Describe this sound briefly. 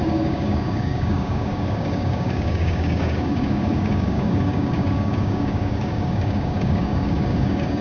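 MINGDA MD-6L large-format 3D printer running a print: its stepper motors whir, the pitch shifting now and then as the fan-cooled print head travels over the part, over a steady machine hum.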